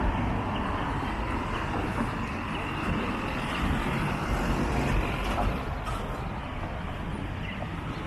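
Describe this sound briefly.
City street ambience: steady traffic noise.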